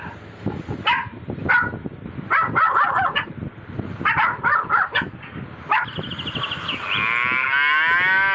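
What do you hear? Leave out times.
A string of short animal calls.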